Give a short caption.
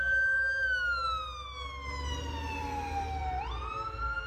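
Several fire apparatus and police sirens wailing at once, their tones rising and falling slowly and overlapping, with the low rumble of the passing fire trucks' engines.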